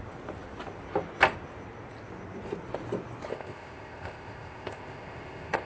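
Handling clicks and knocks of plastic and metal as an H13 LED headlight bulb is worked into the back of a headlight housing: a sharp click right at the start and another about a second in, then scattered light ticks, over a faint steady low hum.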